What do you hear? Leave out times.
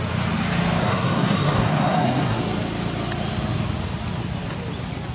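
A distant motor vehicle passing.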